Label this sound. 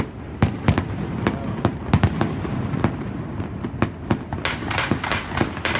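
fireworks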